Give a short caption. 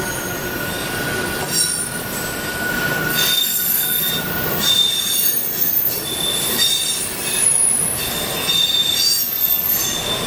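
Freight train of hopper cars rolling across a steel trestle: a steady rumble and clatter of wheels on the bridge, with thin, high wheel squeals coming and going.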